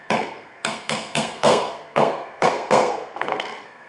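A soft-faced mallet tapping a slim aluminium profile down into a tight groove in a dark block, about ten sharp taps at uneven spacing with a few lighter ones near the end.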